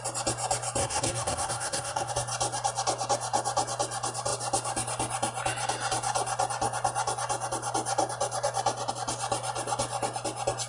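A small piece of sandpaper rubbed by hand on a slipjoint pocketknife's metal in quick, short back-and-forth strokes, about five a second, stopping shortly before the end.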